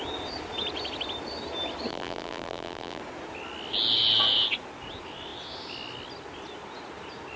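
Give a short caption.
European greenfinch calling.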